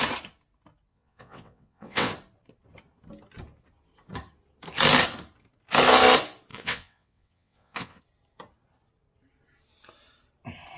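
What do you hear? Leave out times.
Cordless impact wrench firing in about five short bursts while tightening bolts, with lighter clicks and clanks of tools in between.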